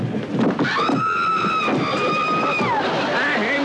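A couple of sharp knocks near the start, then a woman's long, high scream held for about two seconds at one pitch and sliding down near the end, with laughter.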